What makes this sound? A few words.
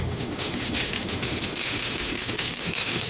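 sprinkling topping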